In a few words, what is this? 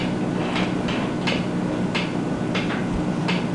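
ticking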